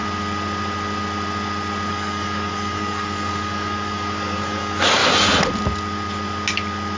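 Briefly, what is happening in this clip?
Steady electrical hum and hiss with several fixed whining tones: the recording's background noise.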